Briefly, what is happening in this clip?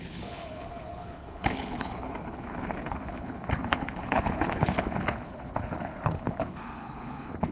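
Mountain bike riding along a dirt trail.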